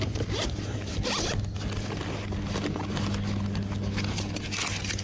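A zipper on a soft tackle bag being pulled, with two quick scratchy zips, one about a second in and one near the end, over a steady low hum.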